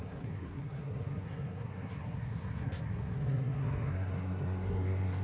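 A motor vehicle's engine running, a low steady drone that swells louder over the last couple of seconds.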